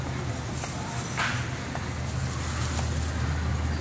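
Steady low hum of a large store's background noise, with a short hiss about one and a half seconds in and a few faint clicks.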